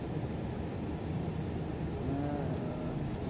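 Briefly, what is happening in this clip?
Steady rumble of a moving bus heard from inside, engine and road noise running evenly, with a few brief voices in the background.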